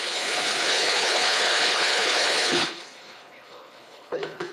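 Hand-held electric drill running for about three seconds as it bores a shallow alignment dimple into the mold surface, then stopping. A few short knocks follow near the end.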